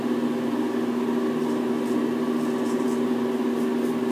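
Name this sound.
razor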